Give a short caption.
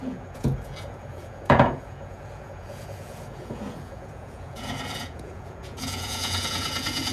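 Steel turning tools cutting a spinning dry-wood cup on a lathe, a rasping shaving cut.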